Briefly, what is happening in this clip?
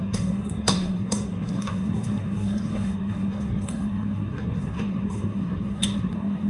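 Mouth sounds of people eating fried chicken and rice: scattered small clicks and smacks of chewing, with a fork clicking against a plate, over a steady low hum.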